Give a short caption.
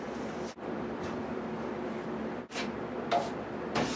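Drywall taping knife scraping joint compound along a metal corner bead: a few short scrapes and sharp clicks over a steady background hum.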